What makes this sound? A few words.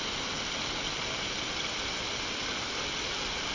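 water fountain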